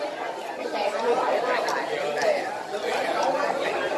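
Chatter of several people talking over one another, a steady babble of voices, with a few light ticks among it.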